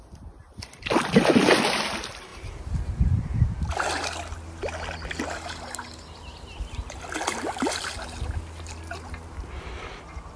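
Irregular splashing and sloshing of water, loudest about a second in, over a steady low hum.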